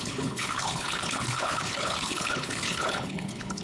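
Kitchen tap running into a pot in a stainless steel sink as hands rub and rinse it out, the water splashing in the pot; softer in the last second.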